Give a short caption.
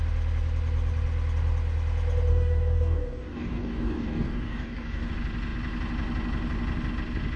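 Narrowboat diesel engine running steadily with a deep hum.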